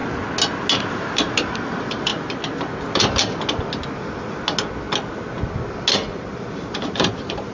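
Irregular light clicks and taps of windshield mounting hardware being handled and fitted by hand at the frame bracket, about a dozen in all, the sharpest about two-thirds of the way through.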